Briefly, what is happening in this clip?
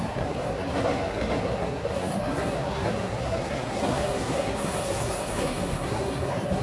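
A long freight train of autorack cars rolling past at speed: a steady rumble of steel wheels on the rails, with light clicking as the wheels pass over rail joints.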